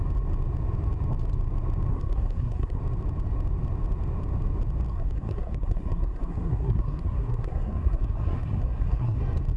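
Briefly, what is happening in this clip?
Steady low rumble of a car driving at speed, heard inside the cabin: tyre and road noise mixed with wind noise.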